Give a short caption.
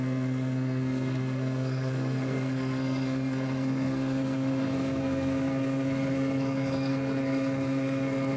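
Piaggio Ape 50's small two-stroke single-cylinder engine running steadily on the move, its note rising slightly over the stretch.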